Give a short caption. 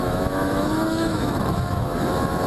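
1998 Arctic Cat Thundercat 1000's three-cylinder two-stroke engine running under way, its pitch rising and falling with the throttle.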